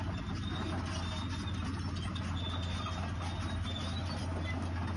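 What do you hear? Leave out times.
Caterpillar 385C long-reach excavator's diesel engine running steadily with a low, even drone, with faint intermittent high squeaks over it.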